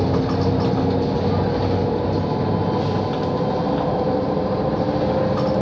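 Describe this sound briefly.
Interior ride noise of a Mercedes-Benz O 530 Citaro solo city bus under way.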